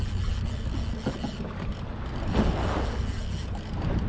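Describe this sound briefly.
A fishing boat's outboard motor runs steadily at trolling speed, with wind and waves against the hull rising and falling in irregular surges.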